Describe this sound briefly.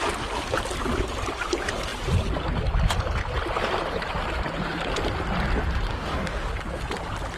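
Wind on the microphone and sea washing against a rocky shore.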